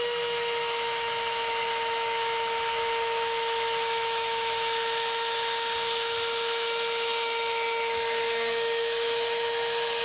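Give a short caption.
LCHI 6090 CNC router's spindle running with a steady high whine over a hiss as it cuts 4 mm PVDF aluminium composite panel.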